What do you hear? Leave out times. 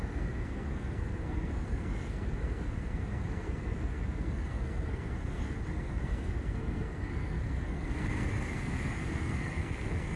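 A moored ro-ro ferry's engines running with its propellers still turning, churning the water beside the stern.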